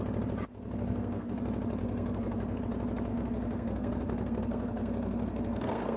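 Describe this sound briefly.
Can-Am Outlander XMR ATV engine running.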